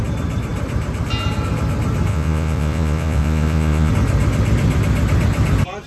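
Motorboat engine running steadily with a fast even beat, growing slightly louder, and cut off abruptly at the end.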